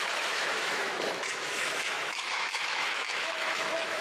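Ice hockey play: skates scraping the ice and sticks clacking, with frequent sharp knocks of stick on puck.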